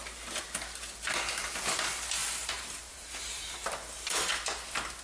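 Scattered light clicks and knocks of a Coleco Adam's plastic case parts being handled and test-fitted over the chassis, with the loudest cluster of taps about four seconds in.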